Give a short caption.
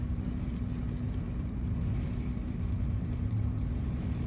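Steady road and engine noise of a car driving at highway speed, heard from inside the cabin.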